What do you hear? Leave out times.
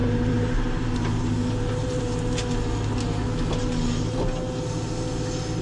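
Caterpillar 432F2 backhoe loader's diesel engine running steadily under load while the backhoe digs, heard from inside the cab, with a steady whine over the engine drone. A few sharp knocks cut through it.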